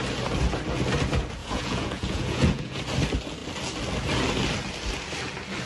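Rustling of a foil bubble-insulation liner and cardboard being handled while plants are unpacked from a shipping box, with a few soft knocks.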